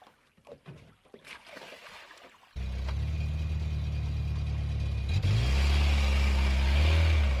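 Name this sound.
engine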